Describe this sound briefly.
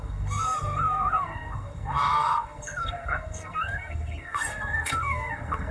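Newborn otter pups squeaking while they nurse: many short, thin calls that waver up and down in pitch.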